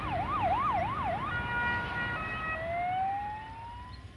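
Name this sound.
siren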